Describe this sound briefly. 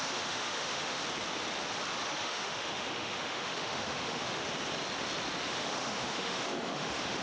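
Steady rush of airflow over the microphone of a camera carried by a paraglider in flight, with no engine or voice in it.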